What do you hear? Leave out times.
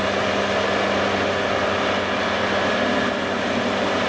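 John Deere X9 combine harvesters and a tractor running while harvesting wheat: a steady machinery drone with a thin high whine over it.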